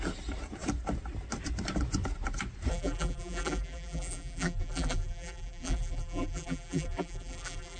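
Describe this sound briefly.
Plastic handbrake warning light switch of a VW Polo Mk4 being handled and pushed down into its metal bracket: a run of small clicks, taps and rustles.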